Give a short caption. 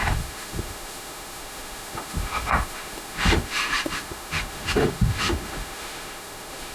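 Wooden dowel spindles handled and fitted into drilled holes in a wooden board: about ten scattered light knocks and clacks of wood on wood, over a faint steady hiss.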